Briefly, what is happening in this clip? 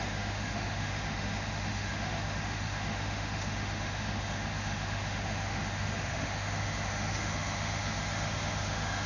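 An engine idling steadily, a continuous low hum.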